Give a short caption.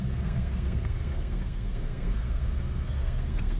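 Sport-fishing boat's engines running hard, a steady low rumble, with water churning and splashing around the stern as the boat backs down on a hooked marlin.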